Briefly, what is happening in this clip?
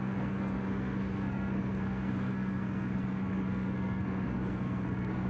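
Steady cabin noise of a car cruising on a highway, heard from inside: engine and tyre drone with a constant low hum, unchanging in level.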